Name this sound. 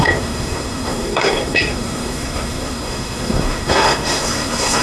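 machine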